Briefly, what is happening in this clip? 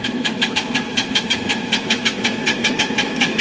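Ridable live-steam model locomotive chuffing, its exhaust beats steady and getting louder as it approaches.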